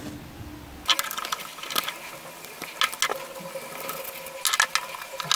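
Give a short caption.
Metal parts of an old breast drill clinking and rattling as they are handled.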